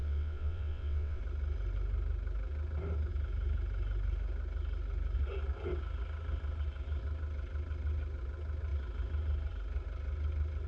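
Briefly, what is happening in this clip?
A 300Tdi Land Rover Discovery's turbodiesel engine running at low revs as the truck crawls down a rough, rutted lane. There is a heavy low rumble throughout, and a few knocks from the truck working over the ground.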